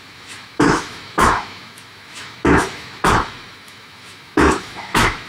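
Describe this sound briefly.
Trainer-shod feet landing on a hard floor during squat thrusts.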